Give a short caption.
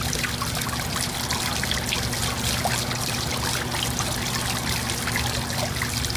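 Cast stone tiered garden fountain running: water pouring over the rim of the top bowl and splashing and trickling steadily into the pool below, with a faint low hum beneath.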